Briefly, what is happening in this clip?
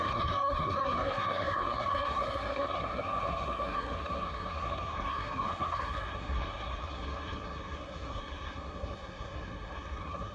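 Rear distributed-power locomotive, a GE AC4400CW diesel-electric, running at the tail of a long freight train as it moves away, with a steady whine over a low rumble. The sound fades gradually.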